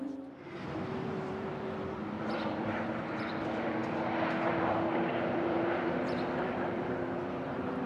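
Supercharged 6.2-litre LS9 V8 of a Corvette ZR1, tuned to 800 bhp, idling steadily.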